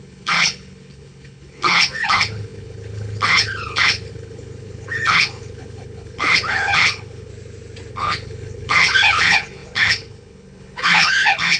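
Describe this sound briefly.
White domestic geese honking.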